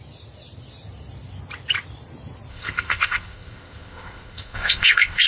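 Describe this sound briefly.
Hoành hoạch bird singing, a recorded lure call for trapping.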